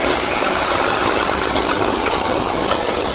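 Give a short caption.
Snails being eaten by hand and sucked out of their shells.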